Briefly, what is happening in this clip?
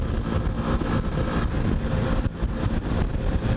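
Yamaha XTZ 250 Ténéré's air-cooled single-cylinder engine running steadily at highway cruising speed, heard through heavy wind rush on the bike-mounted camera microphone.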